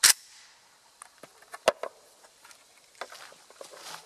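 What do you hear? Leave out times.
Sharp metallic clacks of a homemade AK-63D rifle's action being worked by hand. The bolt carrier is racked back and slams forward several times to clear a round that failed to feed.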